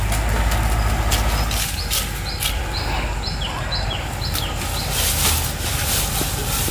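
A small bird chirping a quick run of about six short, high, slightly falling notes. Under it are a steady low rumble and scattered sharp knocks.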